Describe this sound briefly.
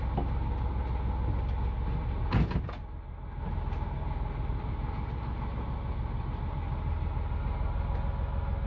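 Sailboat's inboard engine running with a steady low rumble, sounding good to the crew though it has been leaking oil into the bilge.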